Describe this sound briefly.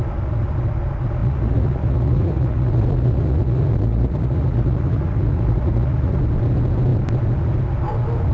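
A steady low rumble with a fainter hiss above it.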